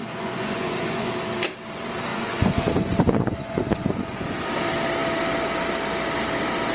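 Steady whir of an electric fan and transmitter cooling air, broken by sharp clicks and a short clatter of knocks about two and a half seconds in as the tube AM transmitter is switched to its high-voltage tap; a low hum joins the steady running after the switching.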